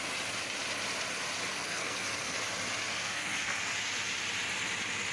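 Deutz-Fahr tractor running, a steady rushing hiss over a faint, even low engine hum.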